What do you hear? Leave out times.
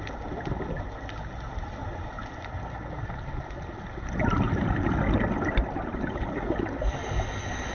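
Scuba regulator breathing heard underwater.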